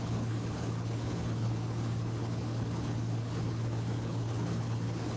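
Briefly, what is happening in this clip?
Steady cockpit drone of a Cessna T303 Crusader in level cruise: its two turbocharged six-cylinder piston engines and propellers make a constant low hum, heard from inside the cabin.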